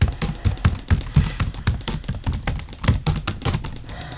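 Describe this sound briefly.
Typing on a computer keyboard: a rapid, irregular run of key clicks.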